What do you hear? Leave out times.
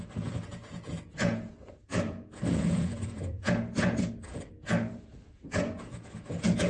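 Quilted fabric rubbing and sliding on the sewing machine table, with irregular clicks and knocks from handling. There are short stretches of steady stitching on an industrial straight-stitch machine as a patch label is sewn on.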